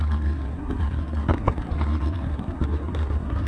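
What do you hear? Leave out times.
Wind rumbling on an action camera's microphone during a road-bike descent, with the hiss of tyres on asphalt and scattered short knocks as the bike and camera go over bumps in the road.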